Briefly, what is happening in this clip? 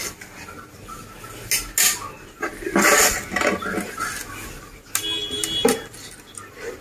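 Scattered light knocks, taps and rustling as a toddler rummages by hand in an open kitchen drawer holding onions, potatoes and onion-skin debris.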